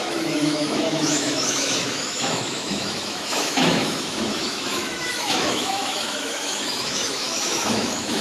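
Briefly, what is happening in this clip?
Several electric short course RC trucks racing: the motors whine up and down as the cars accelerate and brake, with tyre noise on a concrete floor.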